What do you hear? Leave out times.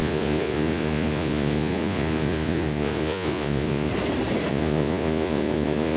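Loud, steady rumble and clatter of a freight train's covered hopper and tank cars rolling past close by, steel wheels running on the rails.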